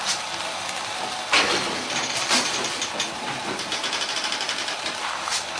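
Straw mattress braiding machine running: a loud, steady mechanical clatter with a few sharper knocks, the strongest about one and a half seconds in.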